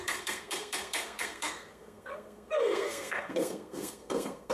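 A utensil clacking fast and evenly against a stainless steel mixing bowl as it is stirred, about six or seven clicks a second, stopping about two seconds in. Laughter follows.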